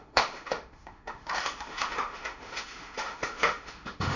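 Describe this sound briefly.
Cardboard trading-card boxes and their wrapping being handled and opened: irregular clicks, taps and crackly rustles.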